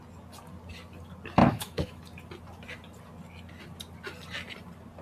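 A drinking glass set down on a wooden table: two sharp knocks about half a second apart, one and a half seconds in. Light clicks and taps of fingers and food on the table are scattered around them.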